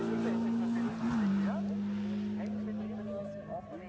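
A Seven-style open-wheeled sports car driving by at speed, its engine holding a steady high note that drops in pitch about a second in and then slowly fades as it moves away.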